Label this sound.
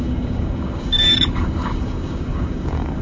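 pinpointer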